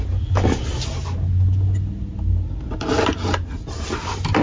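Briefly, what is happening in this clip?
Cardboard-and-plastic action figure window box being handled and turned: rubbing and scraping of the packaging with scattered light knocks.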